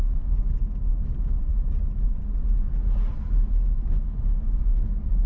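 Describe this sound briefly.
Steady low rumble of a car's engine and tyres, heard from inside the cabin while driving along a city street.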